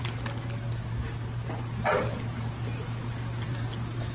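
A dog barks once, sharply, about two seconds in, over a steady low hum.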